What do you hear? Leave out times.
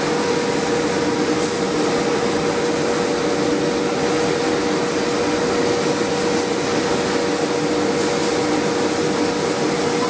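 TIG welding arc burning steadily on a 2-inch steel pipe: an even, continuous hiss with a constant hum underneath.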